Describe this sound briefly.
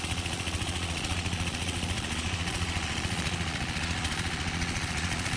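An engine running steadily with a fast, even firing beat, over the rush of water jetting from a hose onto sand.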